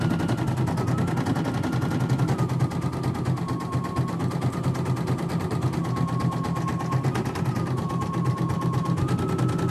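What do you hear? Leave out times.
CNY portable embroidery machine stitching a design: a rapid, even needle clatter with a motor whine that steps up and down in pitch several times.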